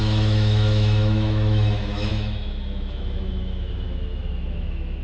walsdorf, gaardewee, street construction
In the village at noon. The sound of a passing by construction wagon and other engines that are busy working on a new street surface.
Walsdorf, Gaardewee, Straßenarbeiten
Gegen Mittag im Dorf. Das Geräusch von einem vorbeifahrendem Baufahrzeug und andere Motoren, die fleißig an einem neuen Straßenbelag arbeiten.
Walsdorf, Gaardewee, travaux urbains
Midi au village. Le bruit d’un véhicule de travaux qui passe et d’autres engins occupés à réaliser un nouveau revêtement pour la chaussée.